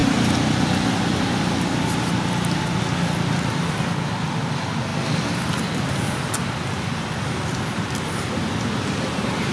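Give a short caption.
Steady outdoor background noise.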